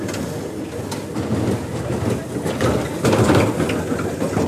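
Children's frog-shaped ride in motion, its wheeled cars rolling around a concrete track with a steady rumble and scattered clattering clicks, louder for a moment a little past the middle.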